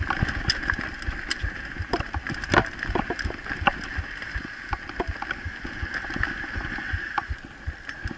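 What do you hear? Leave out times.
Mountain bike rolling down a dirt trail: a steady hiss from the tyres and the ride, broken by frequent sharp clicks and knocks as the bike rattles over roots and rocks.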